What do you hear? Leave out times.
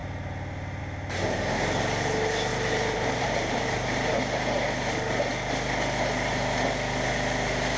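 Pressure washer's small engine running steadily.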